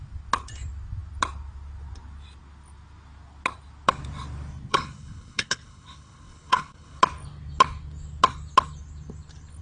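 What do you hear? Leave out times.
Cleaver chopping on a wooden chopping board.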